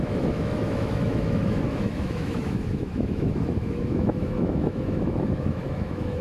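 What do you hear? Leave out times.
Motorboat engine running steadily, a droning note with wind noise on the microphone.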